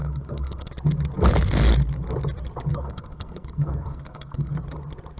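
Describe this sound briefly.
Outrigger canoe under paddle at sea.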